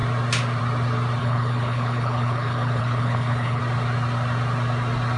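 Steady low machinery hum with a light hiss, and one short click about half a second in.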